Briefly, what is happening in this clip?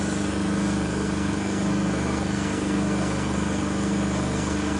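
Small airbrush compressor running with a steady hum, while the airbrush sprays aluminium paint with a hiss.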